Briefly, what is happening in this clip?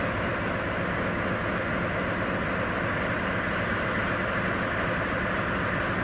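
DE10 diesel-hydraulic locomotive's V12 diesel engine idling.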